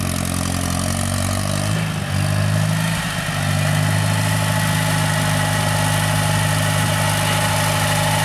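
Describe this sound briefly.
International Farmall 340 tractor engine running steadily.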